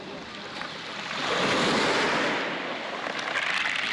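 Small Black Sea waves breaking and washing up over a pebble beach. The swash surges loudest about one and a half seconds in, draws back, and rises again near the end.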